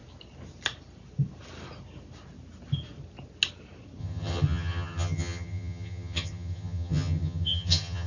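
Close-up eating sounds: chewing a mouthful of burrito, with scattered short mouth clicks and a louder low thump about six and a half seconds in.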